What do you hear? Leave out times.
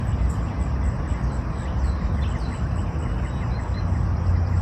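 Outdoor ambience: a low rumbling background with faint insect chirps.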